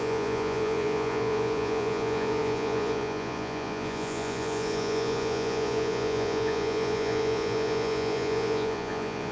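Wood lathe running at speed with a steady hum, while a guitar-string burn wire is held against the spinning bowl to friction-burn decorative lines.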